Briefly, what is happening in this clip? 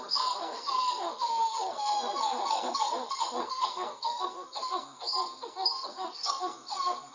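Dusky titi monkeys (Callicebus moloch) calling: a loud, unbroken series of fast, repeated notes that sweep down in pitch in runs, with higher chirping notes over them. This is their territorial call, warning neighbouring family groups to stay away.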